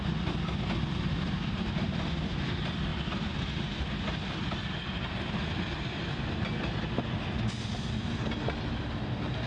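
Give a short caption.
CSX freight train horn sounding at a grade crossing.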